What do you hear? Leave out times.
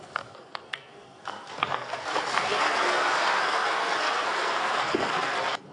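Pool balls clicking against each other and the cushions during a shot.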